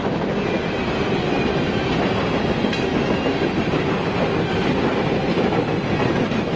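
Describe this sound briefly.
Freight train of open-top hopper cars rolling steadily past, with a continuous rumble of steel wheels and a clickety-clack as trucks pass over rail joints.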